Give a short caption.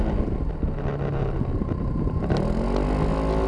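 Kymco Racing S scooter's single-cylinder four-stroke engine running hard around a track.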